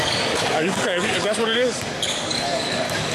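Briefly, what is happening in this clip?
Basketball being dribbled on a hardwood gym floor amid the echo of a large hall, with many voices from players and spectators.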